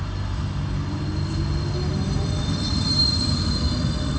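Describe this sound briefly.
Renfe class 446 electric commuter train departing.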